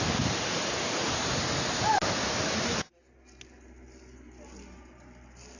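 Loud steady rushing noise, even across all pitches, that cuts off suddenly about two and a half seconds in. A much fainter low hum with soft hiss follows.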